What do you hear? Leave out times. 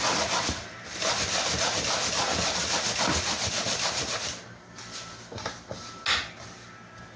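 Coxinhas being tossed by hand in breadcrumbs in a round aluminium pan.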